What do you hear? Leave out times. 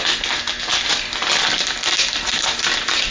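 Paper tattoo stencil transfer sheet crinkling and rustling as it is handled on the skin and peeled off the arm, in irregular crackly strokes.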